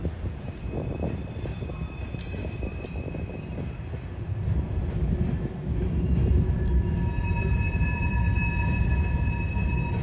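Train rolling slowly by with a steady low rumble and a few sharp clicks, then a steady high-pitched squeal from the wheels or cars through the second half.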